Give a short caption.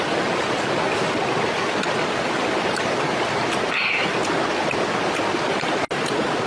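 Steady rushing noise like running water.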